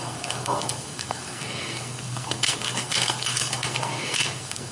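Plastic pyraminx puzzle clicking as its layers are twisted quickly by hand. A few scattered clicks are followed by a dense run of sharp clicks from about two and a half seconds in, the loudest one near the end.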